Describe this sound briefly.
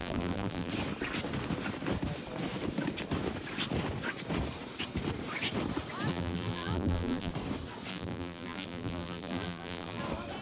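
Indistinct chatter of people talking, with irregular crunching footsteps in snow.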